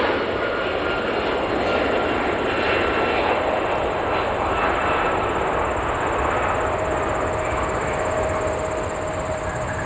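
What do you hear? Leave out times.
Jet airliner engines running.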